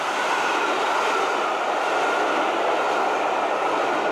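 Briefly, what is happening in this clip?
A diesel-hauled train of coaches, with a Class 47 and a Class 37 at either end, passing through a station at speed.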